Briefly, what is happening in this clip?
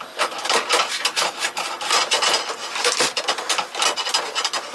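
Quarter-inch nylon tubing being pulled through a run behind wooden cabinetry: a continuous, irregular run of scraping, rubbing and clicking as the tubing drags against edges and the coil unwinds.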